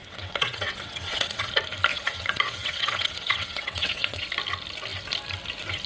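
Sliced onion frying in hot oil in an aluminium pressure cooker: a steady sizzle with dense, quick crackling.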